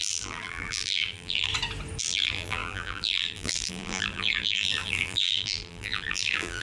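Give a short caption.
Budgerigars chirping and chattering: a rapid, continuous stream of short high chirps and squawks.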